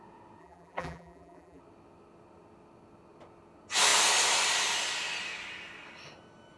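Sudden loud hiss of compressed air released from a train's pneumatic system, fading away over about two seconds, over a steady low hum; a single thump comes about half a second in.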